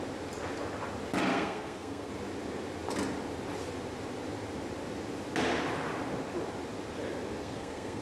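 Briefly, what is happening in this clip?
A leather tool bag loaded with tools slammed down on a wooden workbench.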